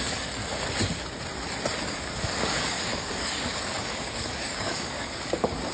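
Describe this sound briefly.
Hard plastic deer sled loaded with a deer sliding and scraping over dry fallen leaves: a steady rustling rush.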